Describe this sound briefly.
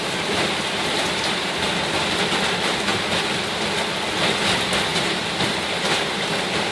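Heavy thunderstorm rain falling steadily, a dense, even hiss of pouring water.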